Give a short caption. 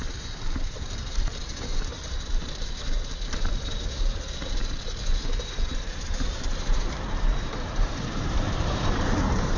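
Chinese pocket-bike minibike's small two-stroke engine running and being revved, its pitch rising and wavering.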